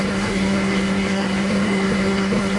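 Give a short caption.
Steady background hum with a strong constant low tone and fainter tones above it over an even hiss, unchanging throughout.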